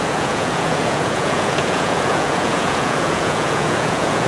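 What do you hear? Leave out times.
Steady rush of a shallow mountain river.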